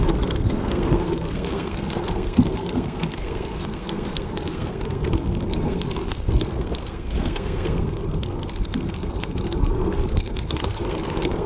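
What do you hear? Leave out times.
A small fire of coconut husk crackling, with many small irregular pops, over a steady low rumble.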